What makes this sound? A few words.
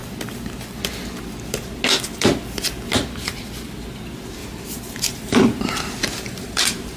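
trading cards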